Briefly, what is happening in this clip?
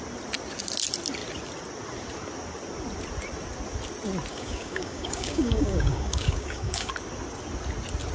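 Water sloshing and gurgling, with a few sharp clicks of stones knocking together.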